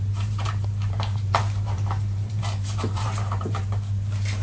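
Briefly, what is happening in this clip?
Bengal kittens playing on a hard floor: scattered light taps, scuffs and clicks of paws and toys.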